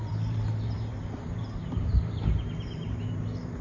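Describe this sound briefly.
Outdoor ambience: small birds chirping faintly over a steady low hum, with a couple of brief bumps from the camera being handled.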